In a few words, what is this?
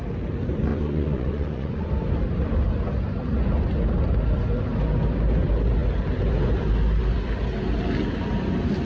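street ambience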